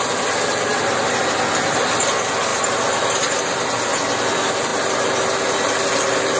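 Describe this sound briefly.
Massey Ferguson 5455 tractor's diesel engine running steadily, heard from inside the cab, with a continuous mechanical rattle.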